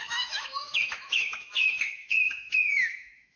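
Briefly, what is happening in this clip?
Rose-ringed parakeet calling: a quick run of about eight short, high whistled notes, each falling in pitch, with sharp clicks in between.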